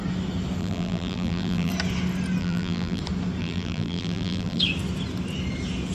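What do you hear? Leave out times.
Birds chirping in short, repeated calls over a steady low hum.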